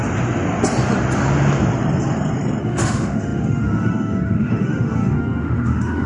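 Steady low rumble of background noise, with two short sharp clicks, about a second in and about three seconds in.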